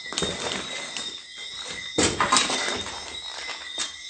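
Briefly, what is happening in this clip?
Paper rustling and objects being shuffled as an old notebook and loose papers are handled and searched through, with irregular clicks and knocks. A steady high-pitched tone sits underneath.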